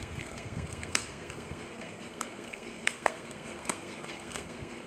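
Small plastic dip pot being handled: four sharp plastic clicks, the loudest about a second in and two close together about three seconds in.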